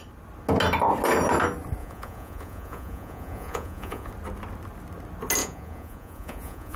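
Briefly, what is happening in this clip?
A steel wrench clinks off a Logan lathe's tailstock clamp nut.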